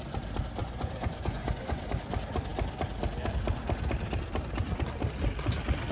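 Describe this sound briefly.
Vintage stationary engines running, a rapid, uneven knocking of firing strokes over a low engine rumble.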